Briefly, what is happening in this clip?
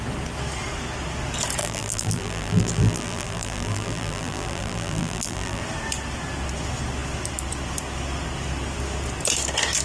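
A few light, scattered clicks and taps of a plastic spoon against a ceramic bowl as a mixture is stirred and the spoon is handled, over a faint steady low hum.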